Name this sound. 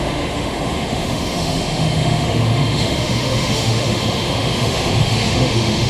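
train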